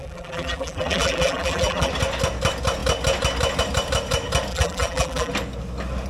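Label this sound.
hydraulic breaker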